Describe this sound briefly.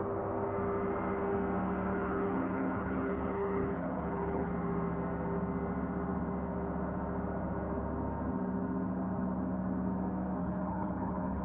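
Large gongs played with a soft mallet, ringing in a continuous wash of many overlapping tones. The mix of pitches shifts slowly while the level stays even.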